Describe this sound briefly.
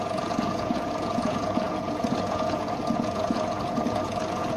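Electric mixer running steadily, its beater whipping butter cream icing in a steel bowl: a constant motor whine over a fast, even churning.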